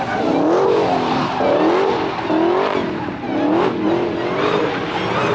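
Car engine revving hard in repeated rising surges, about one a second, four in all, as the car spins donuts, with tyres squealing at each surge.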